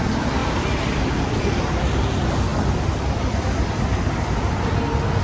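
Steady traffic noise from a wide city road wet with light rain: a constant low rumble with an even hiss above it, and no single event standing out.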